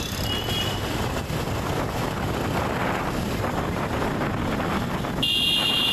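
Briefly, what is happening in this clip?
Steady road and wind rumble while moving through busy street traffic.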